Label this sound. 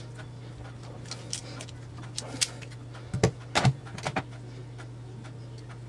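crimping tool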